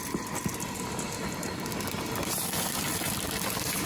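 A bratwurst sizzling in a hot frying pan on a camp stove, over the steady hiss of the burners and a steaming pot. The sizzling grows louder about two and a half seconds in.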